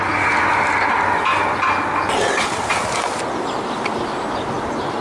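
Steady outdoor background noise with two short bird calls about one and a half seconds in and a few faint clicks later.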